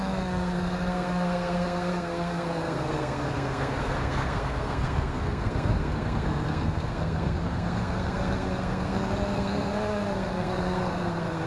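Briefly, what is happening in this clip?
Blade 350 QX2 quadcopter's four brushless motors and propellers whining steadily, heard from its onboard camera with wind noise.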